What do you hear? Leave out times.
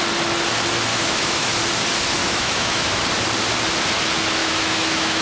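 Model airplane in flight, heard from its onboard camera: a loud, steady rush of wind over the microphone.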